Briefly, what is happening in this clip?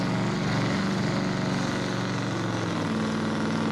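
Supersport-class truck-pulling truck's diesel engine running hard under full load as it drags the weight sled, a loud steady drone.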